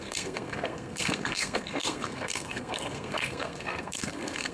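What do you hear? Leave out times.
A person chewing and biting into momos dipped in red chutney: many short, irregular mouth clicks and chewing sounds.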